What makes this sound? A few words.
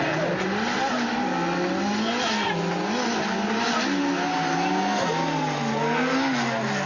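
drift car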